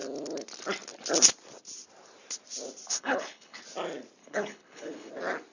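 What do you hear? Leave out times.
Border terrier puppy giving a rapid string of short growls and whines.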